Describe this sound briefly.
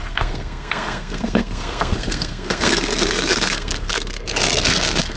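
A clear plastic bag crinkling and rustling as it is handled. A few light knocks come first.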